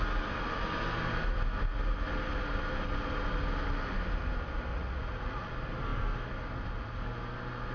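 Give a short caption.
Snowmobile engine running steadily while the sled rides along a snow trail.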